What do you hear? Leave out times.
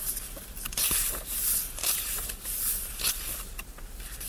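Paper rustling and scraping as the pages of a book are turned and handled.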